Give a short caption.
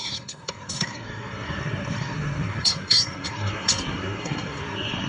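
Hammer blows on steel at an anvil, each a sharp clink with a short metallic ring.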